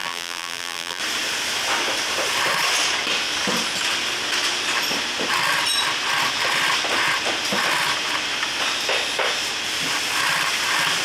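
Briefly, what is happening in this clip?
Industrial post-bed sewing machine stitching a leather boot upper: runs of rapid needle clicking that stop and start as the leather is turned, over a steady hiss.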